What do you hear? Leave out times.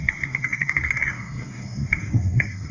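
A repeated chirping animal call.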